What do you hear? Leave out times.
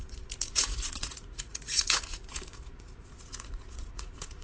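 Shiny foil wrapper of a trading-card pack crinkling and tearing as it is pulled open by hand.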